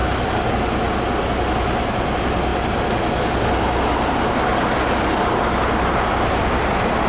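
Steady vehicle and street-traffic noise: an engine's continuous rumble with a faint steady whine.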